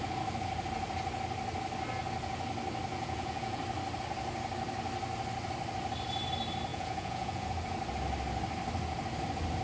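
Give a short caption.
Road traffic: vehicle engines running.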